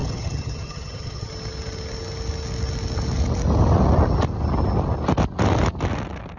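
Electric ducted fan of an RC jet running on a stand: a steady whine at low throttle. About three and a half seconds in it is throttled up to a louder rush of air, at most half throttle, then spools down and stops near the end.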